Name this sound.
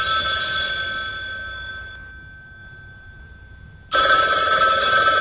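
telephone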